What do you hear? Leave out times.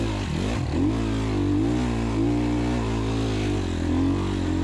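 Enduro dirt bike's engine heard close up from the rider's position while riding a trail, its revs rising and falling with the throttle.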